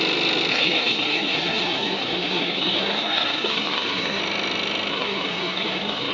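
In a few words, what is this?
boat engine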